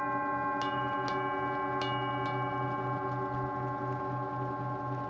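Singing bowls ringing with many overlapping sustained tones and a low hum that pulses slowly. About four light strikes between a half and two and a half seconds in add brighter ringing tones on top.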